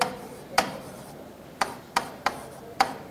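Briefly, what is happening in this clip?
Marker writing on a whiteboard: a dozen or so sharp, irregular taps and short scrapes as the letters are written.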